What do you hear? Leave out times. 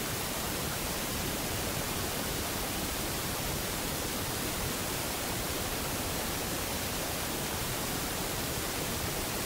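Loud, steady static hiss of white noise on the audio track, with no program sound coming through. It cuts in abruptly and cuts out abruptly.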